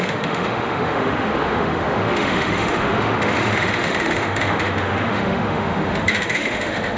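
Steady outdoor background noise with two spells of rapid rattling clicks, one about two seconds in and another near the end.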